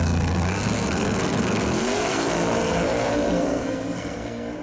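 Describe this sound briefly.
Drag race car engines.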